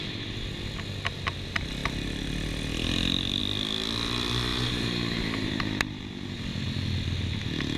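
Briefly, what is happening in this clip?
Kawasaki KLX110 pit bike with a 143 cc big-bore kit, its single-cylinder four-stroke engine revving up and down through the corners of the lap.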